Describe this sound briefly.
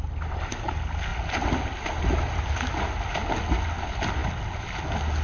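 Swimmers splashing and kicking through pool water, an uneven watery splashing over a steady low rumble.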